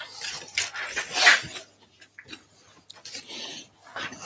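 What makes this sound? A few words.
chisel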